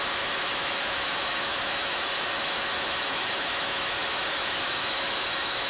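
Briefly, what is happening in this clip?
Homemade jet engine running steadily under load on a thrust stand: a loud, unbroken roar with faint high whining tones that drift slightly in pitch.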